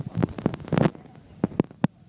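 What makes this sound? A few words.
knocks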